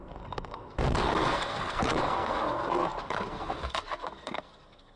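A car crash: a sudden loud impact about a second in, followed by a quick string of sharp knocks and clatter that die away over the next three seconds.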